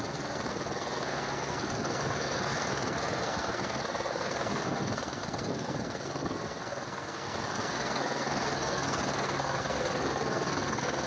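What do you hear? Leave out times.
Police helicopter hovering low and descending to land.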